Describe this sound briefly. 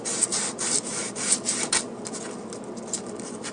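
A small brass locomotive connecting rod rubbed back and forth by hand on 600-grit wet-dry sandpaper, smoothing it flat.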